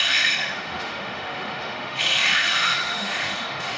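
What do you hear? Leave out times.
Pakistan Railways passenger coaches rolling past slowly as the train pulls out, a steady rumble of wheels on rail. Two loud high-pitched wheel squeals cut in.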